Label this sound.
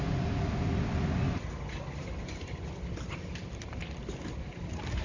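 handling packaging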